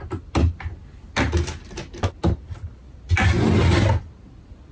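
Small clicks and taps of plastic doll-furniture parts being handled, then a short loud rustle of a clear plastic bag about three and a half seconds in.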